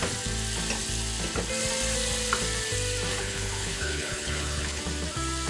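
Butter sizzling as it melts in a hot saucepan, stirred with a wooden spoon, with a few soft taps of the spoon against the pan.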